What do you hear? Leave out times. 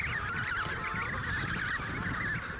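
Emperor penguin colony calling: many overlapping warbling calls at once, a dense chorus that never pauses.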